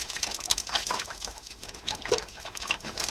metal ring in creek (contact mic)
a metal ring in the creek recorded with a contact mic
AB, Canada